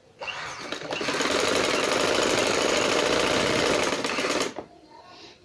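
Domestic sewing machine stitching a strip of fabric: the needle clatter starts about half a second in, speeds up and grows louder, then stops about four and a half seconds in.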